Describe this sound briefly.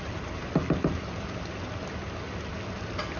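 Beef and broccoli stir-fry sizzling steadily in a nonstick frying pan.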